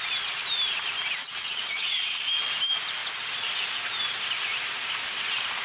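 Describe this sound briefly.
Nature ambience of chirping birds over a steady high insect drone.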